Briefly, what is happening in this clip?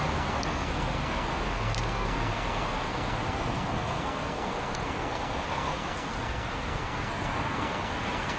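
Steady outdoor city background noise: a low rumble of road traffic under a constant hiss.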